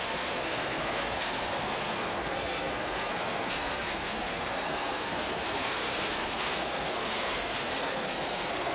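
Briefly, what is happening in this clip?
A diesel locomotive coupled within an empty freight train runs past close by under load.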